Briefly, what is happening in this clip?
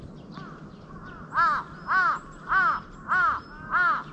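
Crow cawing.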